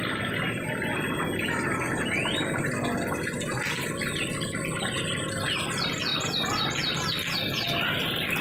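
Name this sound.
birds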